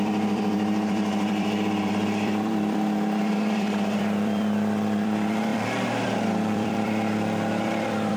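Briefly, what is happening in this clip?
Lifted diesel mega trucks' engines held at high revs while plowing through a deep mud hole: a steady drone that shifts pitch several times.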